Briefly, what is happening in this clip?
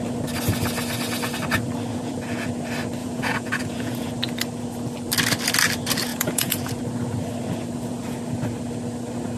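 Permanent marker scratching softly across paper in short colouring strokes, filling in shapes on a paper sheet. Two short clusters of sharp clicks stand out.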